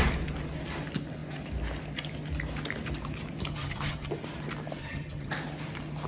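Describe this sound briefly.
Animal claws clicking and tapping on a stone countertop at close range, a few scattered clicks, over a steady low hum.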